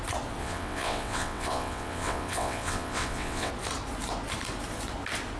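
A tarot deck being shuffled by hand: faint, irregular clicks and slaps of cards, a few a second.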